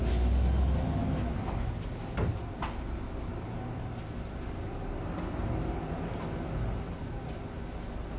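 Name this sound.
vehicle interior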